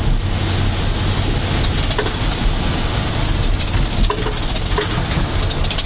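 Road and engine rumble heard inside a moving vehicle's cabin, steady throughout, with a few short knocks scattered through it.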